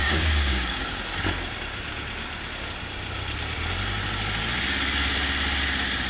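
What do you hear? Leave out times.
Toyota 4x4 pickup's engine running at low revs, its pitch rising and falling several times as the truck crawls over a large rock.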